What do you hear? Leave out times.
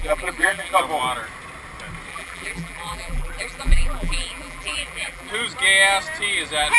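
Indistinct voices of people in the river talking and calling out.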